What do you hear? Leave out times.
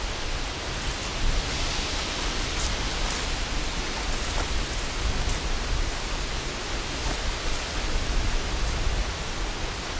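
Wind gusting through trees, rising and falling in surges, with a low rumble of wind buffeting the microphone.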